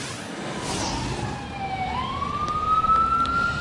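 An emergency-vehicle siren wailing, one slow tone that sinks in pitch and then climbs again over the second half, over a steady hiss of rain and road noise.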